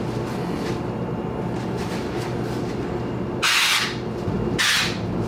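Aerosol can of Homax orange-peel wall texture spray fired at a ceiling in short bursts: two brief hisses about a second apart near the end, and a third starting just as it ends, over a low steady hum.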